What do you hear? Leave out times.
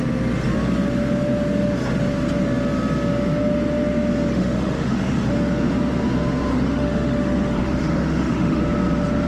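Hitachi 120 wheel loader's diesel engine running steadily under load, heard from the cab, with a whine that slowly rises and falls in pitch as the loader drives and works its bucket.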